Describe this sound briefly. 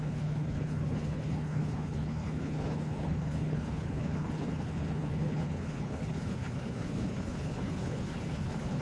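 KiHa 75 diesel railcar running between stations: its Cummins diesel engine drones over a steady rumble of wheels on rail.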